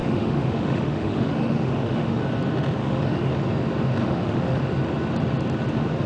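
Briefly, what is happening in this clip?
Steady cabin noise of a Boeing 737-800 climbing after take-off: the CFM56-7B turbofan engines running at climb power and the rush of air over the fuselage, with a low steady hum.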